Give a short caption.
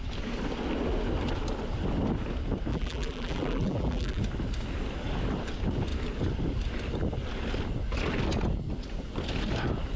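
Wind buffeting the microphone and knobby tyres rumbling over a dirt singletrack as a mountain bike descends at speed, with frequent short knocks and rattles from the bike over bumps and rocks.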